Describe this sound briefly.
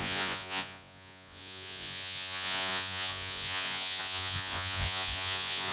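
Dry straw rustling and crackling as it is gathered and pressed together by hand, with many small crackles.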